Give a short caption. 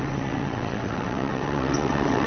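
A diesel train approaching and going past.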